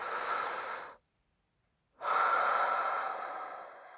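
Two heavy breathy exhales, like sighs: one lasting about a second, then after a short silence a longer one that starts sharply and fades away.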